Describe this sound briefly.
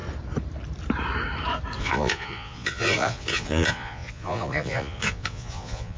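A metal spoon clinking and scraping against a large ceramic bowl as the last broth and noodles are scooped out, with a scattering of sharp, separate clinks.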